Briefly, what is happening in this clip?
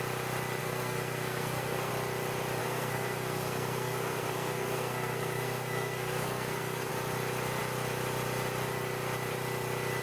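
Briggs & Stratton model NP single-cylinder engine running steadily at constant speed, driving a Farm Master 600 W generator. A thin, steady high whine sits over the engine note.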